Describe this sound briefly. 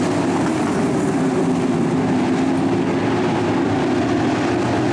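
A field of pro stock dirt-track race cars' engines running at racing speed, a steady loud drone whose pitch keeps rising and falling as cars accelerate down the straights and lift for the turns.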